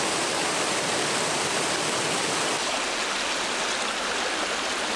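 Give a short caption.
Waterfall and river water rushing, a loud, steady, even sound of falling and flowing water.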